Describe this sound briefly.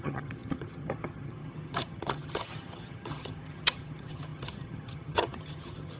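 Wooden knife-handle blocks and scales clacking and scraping as they are picked through and set down on a workbench.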